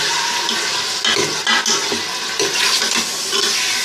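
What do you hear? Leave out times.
Mutton pieces frying in hot ghee with garlic-ginger paste, sizzling steadily as the meat browns, while being stirred in the pot.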